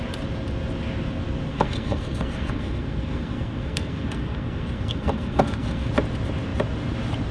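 A hand pry tool clicking and scraping in short, scattered taps against the bottom seam of a car door panel as it is worked loose during disassembly for collision repair. A steady shop hum with a faint constant tone sits underneath.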